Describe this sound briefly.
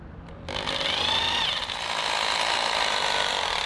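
Bosch Professional hammer drill boring a screw hole into a rendered masonry wall.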